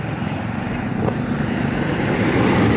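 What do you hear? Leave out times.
A car driving slowly past close by.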